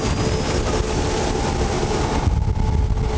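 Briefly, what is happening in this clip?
Motorboat engine running at speed.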